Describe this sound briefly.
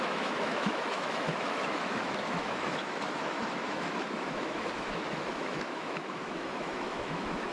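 Shallow river water rushing over a rocky bed: a steady, even hiss of running water.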